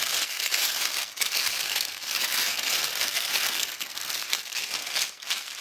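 Cellophane gift bag crinkling and crackling continuously as hands gather and pull up its loose top into a bunched neck, with a few brief pauses in the rustling.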